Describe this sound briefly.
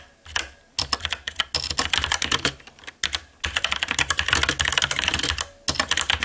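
Typing on a Velocifire TKL02WS wireless mechanical keyboard with Outemu Brown tactile switches: quick runs of keystrokes broken by short pauses.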